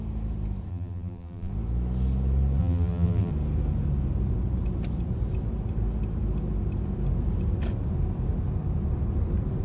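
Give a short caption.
Car engine and wet-road tyre hiss heard from inside the cabin while driving.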